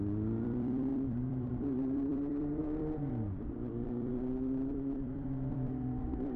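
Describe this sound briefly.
An inline-four sport motorcycle engine running under way.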